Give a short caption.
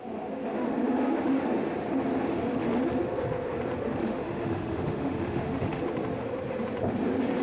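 Hanshin 1000 series electric train running at speed, heard from inside the car.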